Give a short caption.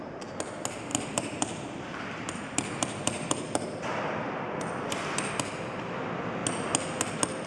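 Small hammer tapping a thin metal chisel against a stone mosaic floor.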